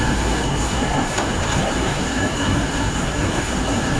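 Steady background hum with a few thin, constant higher tones over it, and a faint click about one and a half seconds in.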